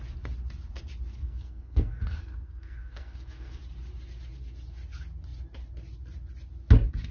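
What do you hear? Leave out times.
Hands pressing and rolling bolillo bread dough on a floured plastic cutting board, a soft rubbing.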